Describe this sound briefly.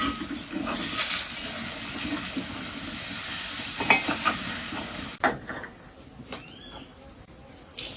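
Beaten egg and sausage sizzling in a wok, with a metal spoon knocking and scraping against the pan a few times.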